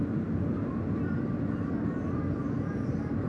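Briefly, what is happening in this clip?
R160 subway train running at speed, heard from inside the car: a steady rumble of wheels on rail, with another subway train running close alongside.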